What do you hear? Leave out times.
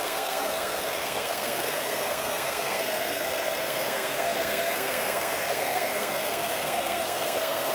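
Electric heat gun running steadily, blowing hot air: an even rushing hiss with a faint hum in it.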